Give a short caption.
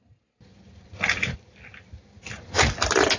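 Car tyre crushing small objects.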